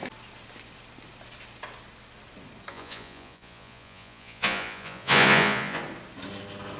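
Microwave oven door being worked: a couple of sharp clicks, then the door shuts with a loud bang a little past halfway. Soon after, the microwave starts running with a steady low hum.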